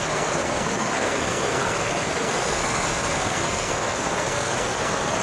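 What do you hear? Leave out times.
Shallow stream running over pebbles: a steady rush of flowing water.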